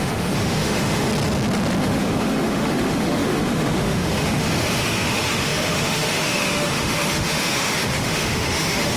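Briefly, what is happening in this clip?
F/A-18 jets' twin jet engines running loud on a carrier flight deck.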